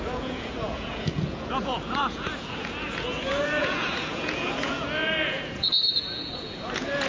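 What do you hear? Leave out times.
Football stadium sound on a TV broadcast: scattered voices and shouts from a sparse crowd over a steady background.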